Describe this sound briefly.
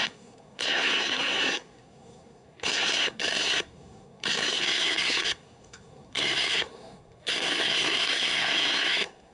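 Stick-welding arc from a 2.6 mm electrode on 3 mm steel, fed by three 12 V car batteries in series (36 V).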